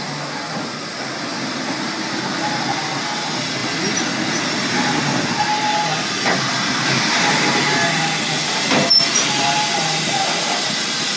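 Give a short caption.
BR Standard Class 5 steam locomotive 73096 backing slowly tender-first onto its carriages to couple up, steam hissing and growing louder as it comes close.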